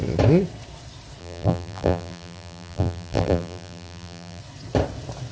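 Wooden spoon stirring thick cornmeal porridge in a pot: short wet strokes and scrapes against the pan, irregular, about one every second.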